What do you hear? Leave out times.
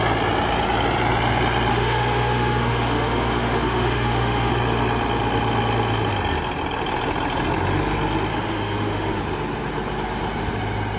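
Cummins diesel of a 1980 Versatile 875 four-wheel-drive tractor running as the tractor moves slowly, a steady low drone.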